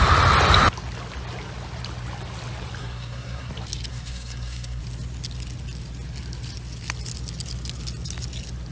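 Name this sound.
rooster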